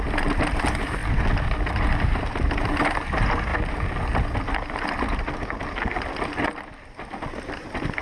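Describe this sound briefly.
Mountain bike riding fast down a rocky singletrack: tyres crunching over loose stones and the bike rattling and clattering with every bump, with wind rumbling on the microphone.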